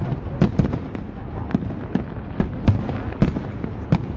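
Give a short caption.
Aerial fireworks display.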